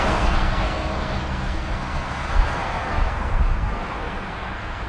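A tractor-trailer passing by on the highway: a loud rush of tyre and engine noise that fades away over about three seconds, leaving a low traffic rumble.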